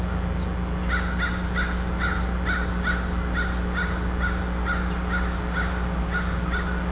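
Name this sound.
crow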